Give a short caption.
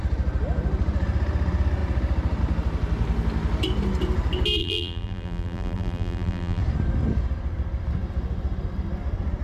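Motorcycle engine running steadily, heard from a camera mounted on the bike.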